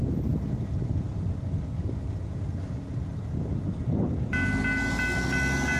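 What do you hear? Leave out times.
Low rumble of a Florida East Coast Railway rail train running past on the track.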